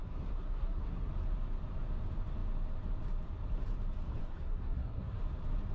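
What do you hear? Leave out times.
A 2010 IC FE school bus's International MaxxForce DT inline-six diesel runs under way, with road noise and many light rattles.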